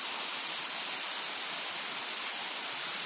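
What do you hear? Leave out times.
A 30-foot waterfall pouring down a rock face and splashing into a shallow pool: a steady rush of falling water, heavy in hiss.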